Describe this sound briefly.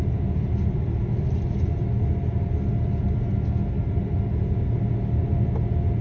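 Boeing 787 cabin noise during the climb after takeoff: a loud, steady low rumble of the engines and airflow, with a faint steady tone above it.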